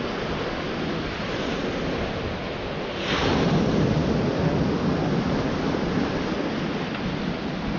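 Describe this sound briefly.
Waves breaking and washing up a pebble beach.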